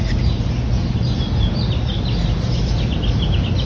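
Steady background noise with faint, scattered high chirps of birds.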